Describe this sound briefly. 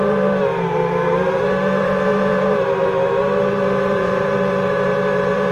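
GepRC Mark4 5-inch FPV quadcopter's brushless motors and propellers whining, the pitch rising and falling as the throttle changes.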